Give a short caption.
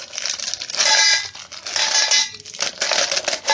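Parle-G biscuits dropped by the handful into a stainless-steel mixer-grinder jar, clattering against the metal and each other in several bursts.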